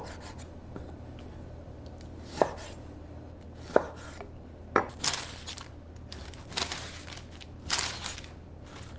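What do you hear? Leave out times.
Chef's knife chopping onion, tomato and raw chicken breast on a wooden cutting board.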